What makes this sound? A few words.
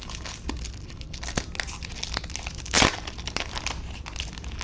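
foil wrapper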